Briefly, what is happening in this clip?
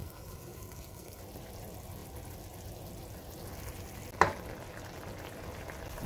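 A vinegar and soy sauce braising liquid sizzling faintly as it heats in a stainless steel wok.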